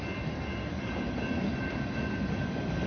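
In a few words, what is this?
freight train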